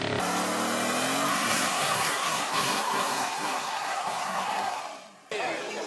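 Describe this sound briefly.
Race car engines revving and accelerating hard, in several spliced clips.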